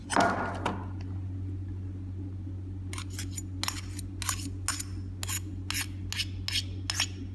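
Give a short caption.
A spoon knocking and tapping against a stainless steel mixing bowl as butter is scooped and tapped off into it. There is a quick cluster of clinks.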